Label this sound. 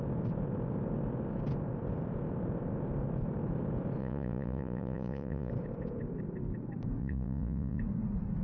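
car interior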